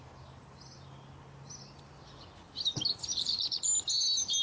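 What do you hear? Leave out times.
Small songbirds chirping and trilling in short high-pitched bursts.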